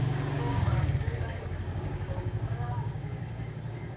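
Steady low engine rumble of a motor vehicle, deepening about a second in, with faint voices in the background.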